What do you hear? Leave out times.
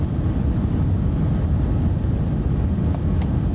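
Cabin noise inside an Airbus A380 on its takeoff run and initial climb: a loud, steady low rumble from its four engines at takeoff power and the airframe, with a few light clicks from the cabin.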